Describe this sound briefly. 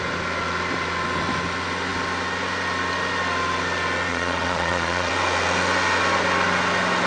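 Tractor engine running steadily under load while pulling a rotary tiller through wet, muddy paddy soil.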